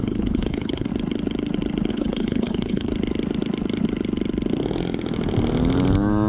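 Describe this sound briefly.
Radio-controlled model airplane engine running steadily.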